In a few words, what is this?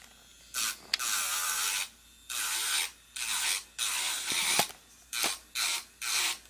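nail file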